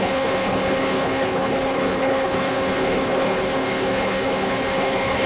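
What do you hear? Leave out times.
Radio-controlled scale C-124 Globemaster model's motors and propellers running steadily in flight, heard from a camera mounted on the wing: an unchanging whine of several tones over rushing air noise.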